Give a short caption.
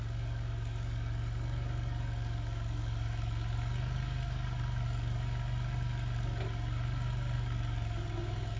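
AGT CRT23 mini skid steer's engine running steadily as the tracked machine drives, its pitch shifting a little with the throttle.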